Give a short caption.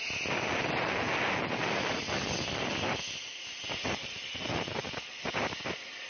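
Oxy-fuel cutting torch hissing steadily as it cuts into an excavator's steel track chain, with louder rushing spells and a few sharp metal clicks.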